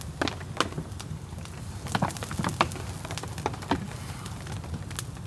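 A small campfire of damp wood crackling in steady rain: irregular sharp pops and ticks over an even hiss of falling rain.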